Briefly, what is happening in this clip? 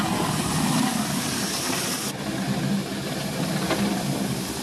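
Ram 3500 pickup's Cummins turbo-diesel engine working under load as its SnowEx plow blade pushes and scrapes wet, heavy slush along the pavement, with a continuous scraping hiss over the engine.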